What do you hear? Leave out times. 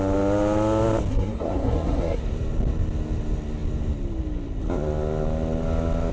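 Yamaha two-stroke motorcycle engine running under the rider, engine speed rising and falling through the gears.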